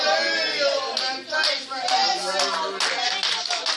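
Several voices talking over one another, with sharp hand claps starting about a second in, roughly two a second.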